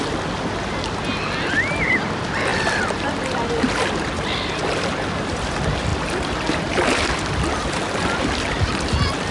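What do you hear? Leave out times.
Waterbirds calling now and then, short rising-and-falling cries.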